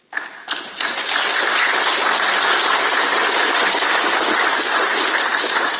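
Many people applauding together, the clapping building up over the first second or two and then slowly tapering off near the end. It is the applause that greets the close of a speech.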